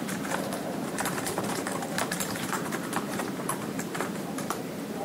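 Typing on a computer keyboard: light, irregular keystrokes, several a second.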